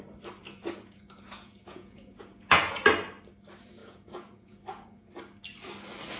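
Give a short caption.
A person eating close to the microphone.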